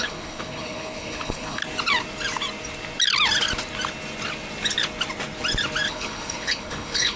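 Cylinder head bolts on a Weichai WD615 diesel engine squeaking as they are tightened with a long bar: short, high, falling squeaks in clusters of several, loudest a little over two and a half seconds in.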